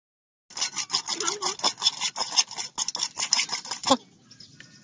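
After about a second of silence, hands rub and knead small fish with spice paste in a terracotta bowl: a quick run of rasping, scrubbing strokes, several a second, for about three seconds before stopping.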